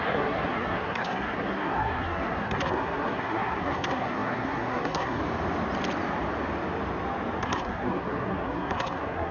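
Eurocopter EC135 twin-turbine helicopter flying away overhead, its rotor and turbine noise a steady rush that slowly fades as it departs. Faint high ticks come about once a second.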